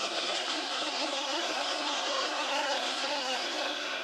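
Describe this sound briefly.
Peterson WPF swing-blade circular sawmill cutting a log under engine power: a steady engine drone under the hiss and rasp of the blade ripping through the wood.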